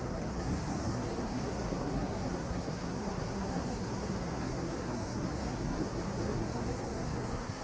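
Steady rush of a small waterfall pouring into a river pool, with a low rumble of wind on the microphone.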